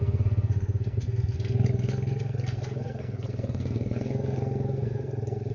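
An engine running steadily, a low drone with a fast even pulse, and a few light metallic clicks about a half to two and a half seconds in.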